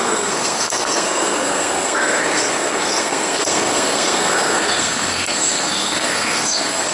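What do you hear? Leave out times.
Wild birds chirping and calling sparsely over a faint steady hiss of open air.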